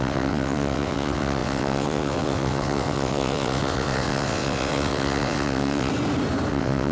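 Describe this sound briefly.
Freight train cars rolling past at a steady level, their wheels clacking over the rail joints with some wheel squeal.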